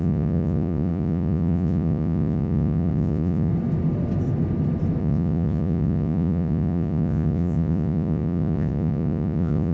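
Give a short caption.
Airbus A320 cabin noise during taxi: the engines run at idle as a steady low rumble, with faint steady tones above it.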